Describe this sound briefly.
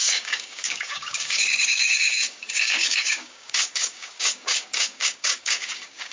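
Hand brushes scrubbing rusty metal blowtorch parts in water, in quick back-and-forth strokes with short pauses.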